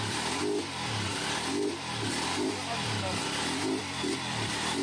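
Honda TMX 155's single-cylinder four-stroke engine running through an aftermarket Takasago muffler on the stand, revved repeatedly in short throttle blips.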